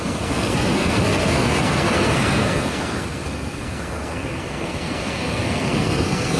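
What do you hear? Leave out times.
Sea waves breaking on the shore: a steady wash of surf noise that swells and ebbs.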